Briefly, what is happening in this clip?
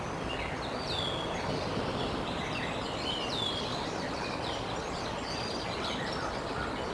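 Outdoor ambience at a treetop nest.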